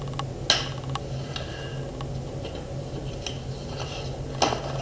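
Pencils and a sheet of drawing paper being handled on a drawing board: scattered light taps and clicks, with two sharper knocks, one near the start and one near the end, over a steady low hum.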